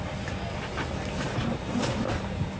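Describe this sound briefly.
Steady low drone inside a Boeing 737-900ER cabin during boarding.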